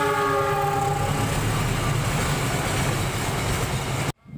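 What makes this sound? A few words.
train horn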